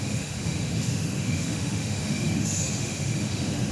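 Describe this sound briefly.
Insulating glass production line running: a steady low mechanical rumble with faint steady hum tones. Short hisses come through it a few times.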